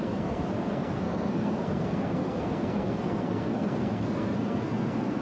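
Steady rush of a nearby waterfall, an even hiss of falling water that holds at one level without swelling.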